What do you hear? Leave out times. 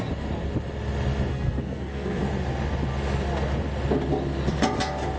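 The diesel engine and hydraulics of the excavator carrying a REMU XO 2090 Crossover screening bucket run steadily as the bucket is moved onto its screening module.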